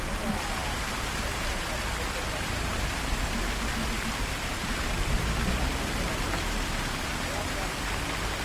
piazza cavour is the main traffic node in Foggia, five roads meet in a roundabout in the middle of the square with a big fountain in it.